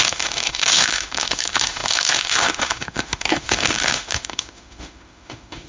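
Foil wrapper of a Panini Contenders trading-card pack being torn open and crinkled as the cards are pulled out. The crackling runs for about four seconds and then stops, leaving a few faint ticks.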